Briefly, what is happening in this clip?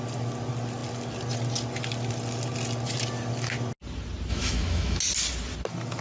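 Slime being handled in a glass bowl.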